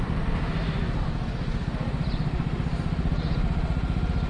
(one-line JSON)
{"title": "Sec., Zhongshan Rd., 礁溪鄉 - walking on the Road", "date": "2014-07-07 09:15:00", "description": "Traditional Market, Very hot weather, Traffic Sound", "latitude": "24.83", "longitude": "121.77", "altitude": "15", "timezone": "Asia/Taipei"}